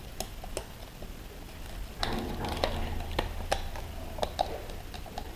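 Hard plastic toy horse figure and its clear plastic wings being handled: light, scattered plastic clicks and taps. A louder rustling handling noise comes in around two seconds in and fades a second or two later.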